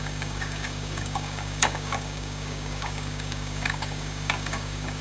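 Thin flat-blade screwdriver prying at the plastic retaining clips of a push-button mains power switch: faint scattered ticks and scrapes, with one sharper click about two seconds in.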